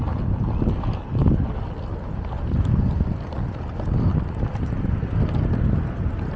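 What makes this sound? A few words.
wind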